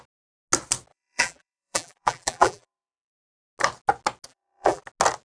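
Plastic wiring-harness connector and wires being handled and unplugged inside an RV air conditioner: about fifteen short, sharp clicks and taps in loose clusters, with silence between them.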